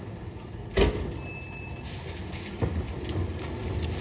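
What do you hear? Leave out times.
Peterbilt 520 Heil rear-loader garbage truck packing a heavy load: the hydraulic packer blade cycles with a steady engine and hydraulic hum, and a few loud bangs and knocks come from the hopper as the bags are compacted.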